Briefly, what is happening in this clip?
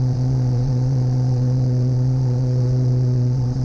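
Twin propeller engines of a light twin airplane droning steadily, heard inside the cockpit: a constant low hum with a ladder of steady tones above it.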